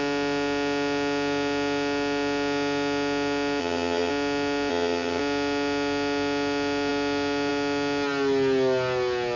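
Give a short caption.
S145 low-tone electric motor siren sounding the fire-alarm signal.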